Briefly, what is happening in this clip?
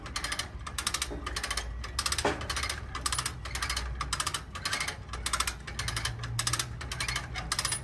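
Steel Core 4-ton come-along cable puller being ratcheted by hand.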